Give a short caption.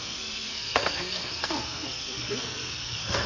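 Small electric motor and propeller of an indoor radio-controlled model Albatros biplane in flight, a high whine that wavers up and down in pitch as the throttle changes. A few sharp clicks sound over it, and a low steady hum lies underneath.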